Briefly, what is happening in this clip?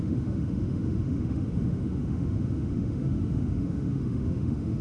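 Steady in-flight cabin noise inside a Boeing 737-700: an unbroken low rumble of airflow and the CFM56-7B engines, with a faint steady tone above it.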